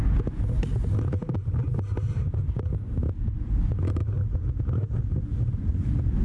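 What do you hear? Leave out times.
Heavy low rumble of wind buffeting the microphone of a camera carried while walking, with scattered clicks and knocks of handling and steps.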